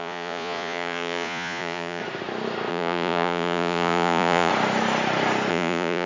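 Airbus A350 jet engines (Rolls-Royce Trent XWB) at takeoff power during climb-out: a steady rushing noise that grows louder toward the middle, with a low drone underneath.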